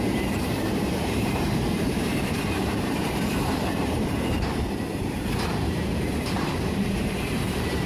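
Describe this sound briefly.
Intermodal freight train cars carrying semi-trailers on flatcars rolling past close by: a steady loud rumble and clatter of steel wheels on rail. A faint high wheel squeal comes and goes.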